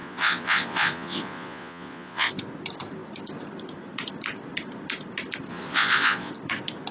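Computer keyboard typing: a few keystrokes about half a second in, a short pause, then a longer run of quick keystrokes from about two and a half seconds in.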